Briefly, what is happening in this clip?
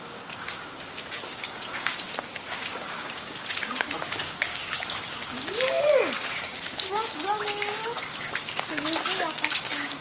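Wheels of a manual wheelchair and bare feet splashing and sloshing through a shallow muddy puddle, with scattered short splashes.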